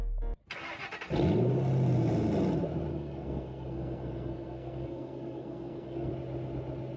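Car engine cranked over on the starter, catching about a second in with a quick rev that rises and falls back, then settling into a steady idle.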